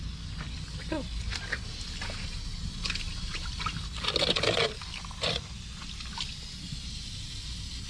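Water splashing and trickling as a live, slippery catfish is handled, with scattered small splashes and one louder splash about halfway through.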